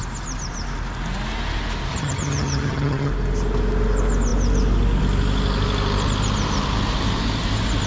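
A low motor-vehicle engine rumble that grows louder over the first half and then holds. Over it, a short run of high, falling chirps repeats about every two seconds.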